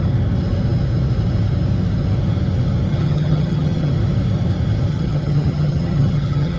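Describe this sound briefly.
Boeing 737-800's CFM56 turbofan engines heard loud from inside the cabin, a steady deep rumble as the jet begins its takeoff run.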